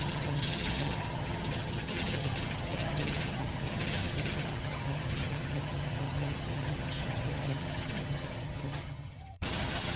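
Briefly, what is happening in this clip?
Steady low rumble of a double-decker bus's engine and road noise heard from inside the cabin, with a faint steady whine.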